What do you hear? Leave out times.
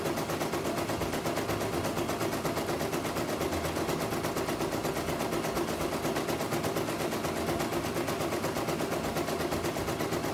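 CNY E900 computerized embroidery machine running and stitching a lettering design: a rapid, even tapping of the needle strokes at a steady pace.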